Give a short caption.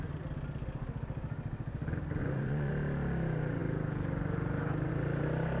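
Yamaha MT-125's single-cylinder 125 cc engine, breathing through a Scorpion Serket Taper aftermarket exhaust, pulling the bike along the road as heard by the rider's helmet-level mic.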